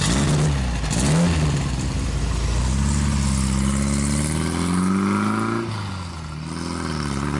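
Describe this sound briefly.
Vehicle engine sound for a scale RC Land Rover pulling away through the gears: the revs climb and drop back at each of about four gear changes.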